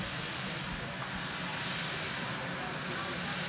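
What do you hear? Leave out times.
Marine One helicopter's turbine engines running steadily on the lawn, a constant noise with a steady high whine, under the chatter of a waiting crowd.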